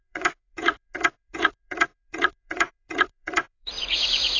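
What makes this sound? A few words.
alarm clock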